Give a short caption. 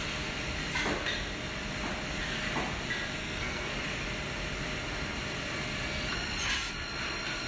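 A Woodmaster WM-S260 high-speed chalk-mark defect-cutting saw running.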